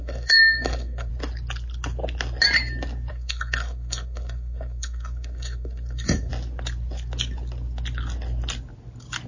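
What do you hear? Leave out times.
Close-up mouth sounds of someone eating rice and a vegetable dish.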